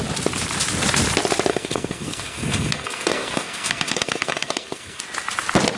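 Small-arms gunfire: sharp cracks in irregular strings, some coming as quick bursts like automatic fire.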